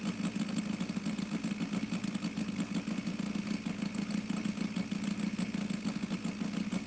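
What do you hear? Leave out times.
Saito FA-170R3 three-cylinder four-stroke radial glow engine idling steadily, with a fast, even pulsing beat.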